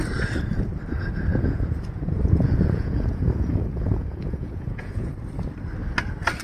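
Outdoor ambience during a walk: an uneven low rumble of wind on the microphone, with a few light clicks in the last few seconds.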